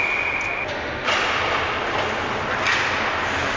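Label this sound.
whistle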